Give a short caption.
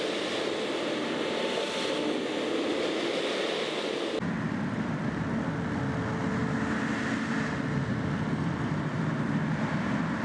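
Counter-rotating brush (CRB) carpet machine running steadily, its motor humming as its two brushes scrub a foamy, shampooed rug with a wet swishing.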